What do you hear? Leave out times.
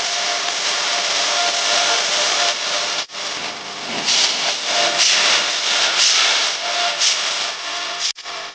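Prestige Deluxe aluminium pressure cooker hissing steadily as steam escapes under its weight, with faint whistling tones in the first part.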